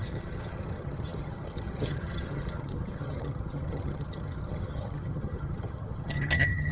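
Steady rumble of wind and tyre noise from a bicycle in motion, with a bicycle bell struck twice near the end, its ring hanging on.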